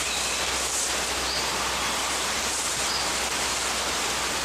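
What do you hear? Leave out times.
Woodland ambience.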